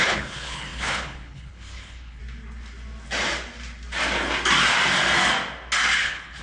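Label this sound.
mortar scraping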